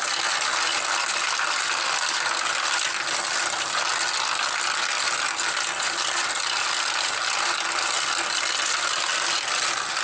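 Continuous rattling and clicking of a 3D-printed plastic marble maze as its top knob is turned, with small metal balls rolling and clattering along the plastic tracks.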